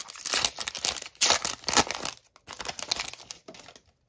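Foil wrapper of a hockey card pack being torn open and crinkled by hand. The crackling is loudest in the first two seconds, then thins to a few crinkles and stops about four seconds in.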